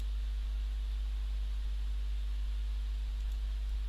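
Steady low electrical hum with a few fainter higher hum tones and a faint even hiss. Nothing else stands out.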